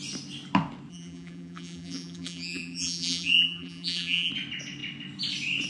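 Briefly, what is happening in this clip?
Birds chirping.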